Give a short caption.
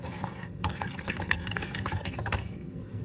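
Metal spoon beating a runny egg, parsley and seasoning mixture in a stainless steel bowl.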